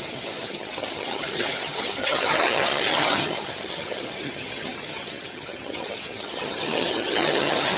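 Sea waves washing over shoreline rocks, a steady hiss that swells twice, about two seconds in and again near the end.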